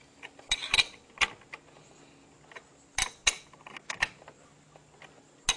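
Hand ratchet and socket working the variator nut on a GY6 150cc engine: a few scattered metallic clicks and clinks as the ratchet is swung. A faint steady low hum lies underneath.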